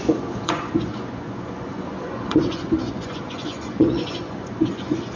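Marker pen writing on a whiteboard: faint scratching of the felt tip across the board with a few light taps.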